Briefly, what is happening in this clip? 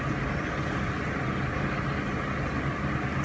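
A few short, sharp clicks and crunches of someone eating crispy fried tempe by hand.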